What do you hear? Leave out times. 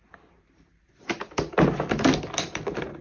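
Clear plastic battery storage case being handled.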